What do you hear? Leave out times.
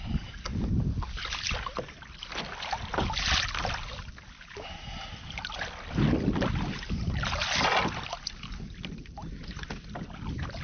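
Wind buffeting the microphone over water washing and splashing against a kayak's hull in a choppy sea. The wash comes in several louder surges.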